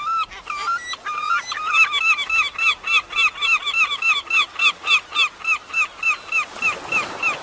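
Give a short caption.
Gulls calling.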